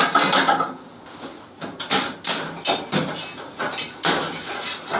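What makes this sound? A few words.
aluminum shelf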